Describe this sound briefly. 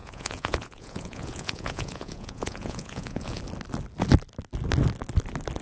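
A plastic bubble-wrap bag being squeezed and crinkled between the fingers, giving a dense crackling with occasional sharper snaps.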